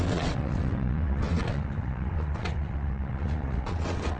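A gloved hand rubbing and scraping the last of a vinyl sticker off a vehicle's painted body panel, in irregular scratchy strokes over a low steady rumble.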